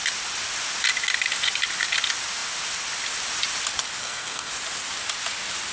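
Chunks of raw lamb sizzling in hot ghee in a skillet on high heat, with a silicone spatula clicking and scraping against the pan as they are stirred. The spatula clicks cluster a second or two in.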